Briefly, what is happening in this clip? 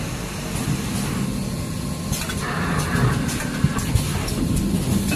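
Automatic facial tissue bundling machine running, a steady hum with frequent clicks and knocks of its moving parts.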